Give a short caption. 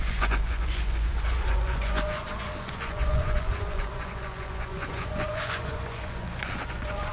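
Ballpoint pen writing on paper, faint irregular scratching strokes with short pauses between words.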